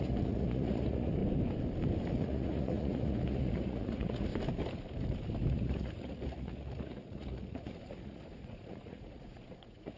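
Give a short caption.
Downhill mountain bike riding a dirt and rock trail: wind rushing over the helmet camera's microphone with tyre rumble and scattered clicks and rattles from the bike.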